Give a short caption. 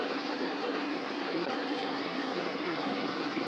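Steady hiss of room tone picked up by the meeting microphones.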